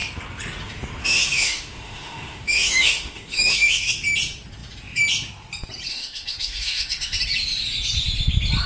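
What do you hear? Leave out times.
Lovebirds calling from their cages.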